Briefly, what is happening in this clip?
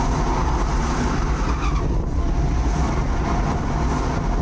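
Drift car sliding with its tyres skidding while the engine runs at high revs, with short rising rev surges every so often.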